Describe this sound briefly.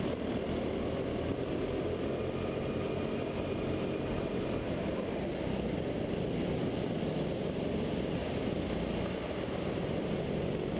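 Go-kart engine running loud close to the microphone, its pitch rising and falling as the kart speeds up and lets off through the corners.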